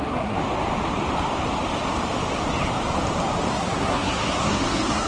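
Ocean surf breaking and washing up the sand, a steady rush of waves.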